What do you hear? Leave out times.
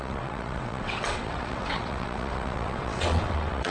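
A light tap.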